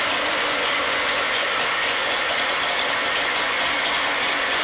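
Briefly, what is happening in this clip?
Suzuki 40 hp outboard motor running steadily on a newly fitted CDI ignition unit, loud and close, with no change in speed.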